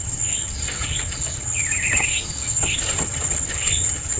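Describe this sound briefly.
Steady high-pitched drone of insects.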